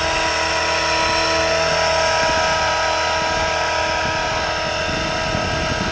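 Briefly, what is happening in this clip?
Radio-controlled model helicopter in flight: a steady high whine from its motor and rotor.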